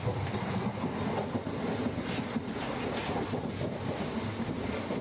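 Indian Railways passenger train running, heard from inside the coach: a steady noise from the wheels and carriage.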